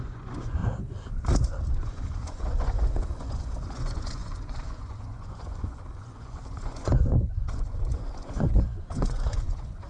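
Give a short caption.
Mountain bike descending a dirt forest trail, heard from a camera mounted on the rider: steady tyre and wind rush with the bike rattling, and several hard knocks as it hits bumps and roots.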